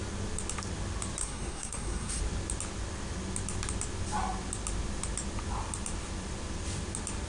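Irregular, scattered clicks of a computer mouse and keyboard, over a low steady hum.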